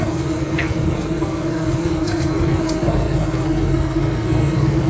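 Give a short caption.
Meat roasting over charcoal embers, with a few faint crackles and drips of liquid from a pan hung above, over a steady low hum.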